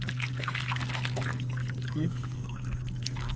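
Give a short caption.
Water pouring and trickling off hands as handfuls of wet mud and shells are lifted out of shallow water, with scattered small splashes and clicks. A steady low hum runs underneath.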